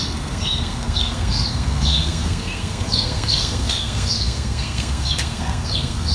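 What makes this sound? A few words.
bird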